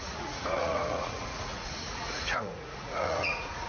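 A person speaking Thai, a few words with short pauses between them, over steady low background noise.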